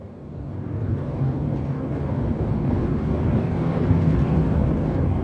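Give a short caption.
Low, steady vehicle rumble, like a car's road and engine noise while driving.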